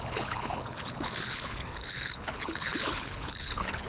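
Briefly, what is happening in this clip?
A striped bass being reeled in and handled aboard a kayak: scattered knocks and splashy handling noises against the hull.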